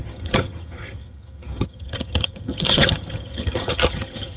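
A small cardboard box being handled and opened on a wooden workbench: cardboard rustling and scraping, with a sharp click about half a second in and a loud knock about three seconds in.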